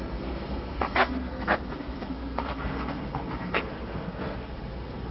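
A few faint, sharp clicks and taps over a low steady hum, clustered about a second in and again near four seconds.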